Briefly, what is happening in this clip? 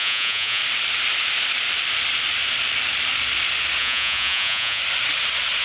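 HO scale model freight train running fast, its many coal gondolas rolling on the metal track: a steady, high rushing hiss of wheels on rails with a faint low hum underneath.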